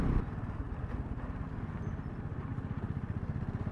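Motorcycle engine running at low speed, heard from the rider's seat, with a steady, even pulsing. A louder stretch of sound stops abruptly about half a second in.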